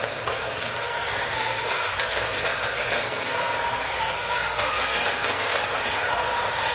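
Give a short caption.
Stadium crowd noise.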